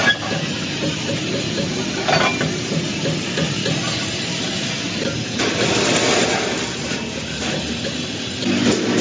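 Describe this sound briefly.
Steady hiss of workshop background noise, with a few light metal taps and scrapes as a steel rule is laid and slid on a sheet of galvanized steel.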